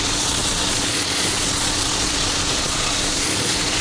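Turkey scaloppa with peppers sizzling steadily in a lightly oiled non-stick frying pan on a gas burner, with a faint steady hum underneath.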